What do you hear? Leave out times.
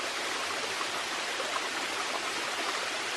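Small waterfall cascading down a rocky forest stream, the water rushing and splashing steadily over the rocks.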